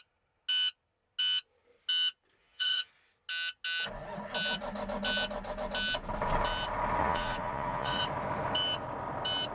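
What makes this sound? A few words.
truck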